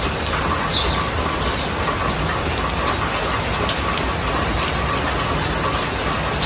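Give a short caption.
Steady rain falling, an even hiss of drops, with a few sharper drip taps now and then.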